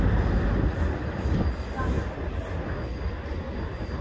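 Passenger train of LHB coaches rolling past on the adjacent track: a steady rumble of wheels on rail, louder in the first second, then settling.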